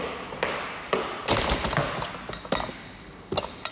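Jump rope and footsteps on a hard floor: a few separate sharp slaps and knocks, the two loudest about one and a half seconds in and just under three seconds in. The skipping attempt breaks off after only a few turns.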